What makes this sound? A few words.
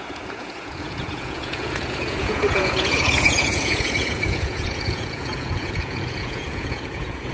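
traffic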